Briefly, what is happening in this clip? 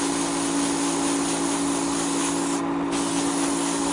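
Iwata Neo airbrush spraying green paint onto a small plastic model part.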